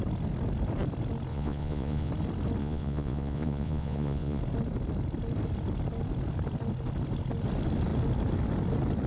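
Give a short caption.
Aviat Husky's piston engine and propeller running close by, with a rush of air over the microphone.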